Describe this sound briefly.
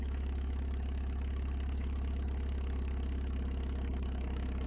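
1940 International Harvester T-9 crawler tractor's engine running steadily as it tows a snow drag. It fades as the crawler moves off.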